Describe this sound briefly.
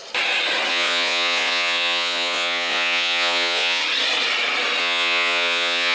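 Hose-fed gas torch burning with a steady hiss as it heats tar poured into the seams of a wooden boat's bottom, so that the tar flows and spreads evenly.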